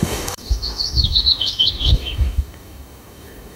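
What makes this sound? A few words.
songbird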